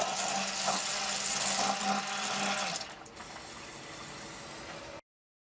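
Basement Watchdog Big Dog+ battery-backup sump pump running in the sump pit on a test run, a steady hum over rushing water. About three seconds in the hum stops and the level drops to a fainter water noise. Near the end the sound cuts off suddenly.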